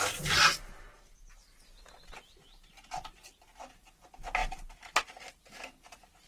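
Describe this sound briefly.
Electric jet-type well water pump running with a steady hum, filling the rubber-bladder pressure tank to flush dirt out of it.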